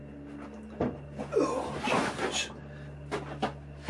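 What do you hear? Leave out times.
A large log being handled on a wood lathe: a series of knocks and bumps.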